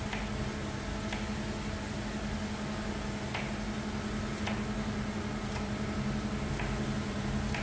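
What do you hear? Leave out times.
Kitchen knife cutting green chili peppers on a cutting board.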